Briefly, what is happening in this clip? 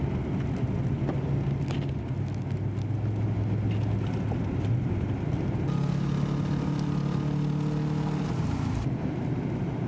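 A car engine heard from inside the cabin while driving over snow, running steadily.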